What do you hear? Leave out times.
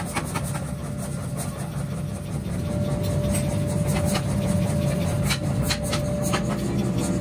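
Mechanical power hammer pounding a red-hot steel pickaxe blank in a fast, even stream of blows.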